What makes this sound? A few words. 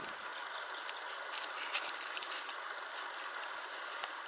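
insect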